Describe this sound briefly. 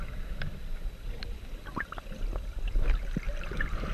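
Muffled underwater water noise: sloshing, gurgling and bubbles with low rumbles and scattered knocks.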